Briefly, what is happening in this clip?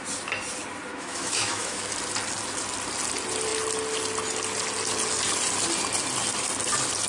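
Chicken pieces simmering and bubbling in the water they have released in a steel pot, with a few sharp knocks.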